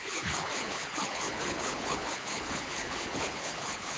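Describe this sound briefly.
A hand saw cutting through a log, a steady rasping of repeated strokes.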